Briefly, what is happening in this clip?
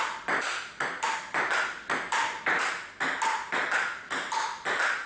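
Table tennis rally.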